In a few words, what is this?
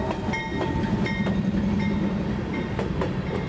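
freight train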